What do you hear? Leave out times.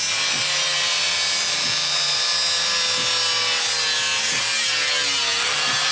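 Corded angle grinder cutting through a Novik Stone polymer siding panel: a steady, loud motor whine over a hissing grind.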